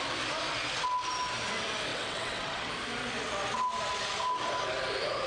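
Radio-controlled race cars running on the track as a steady, loud mix of motor and drive noise, with background chatter. There are two short beeps, the first about half a second in and the second about three and a half seconds in.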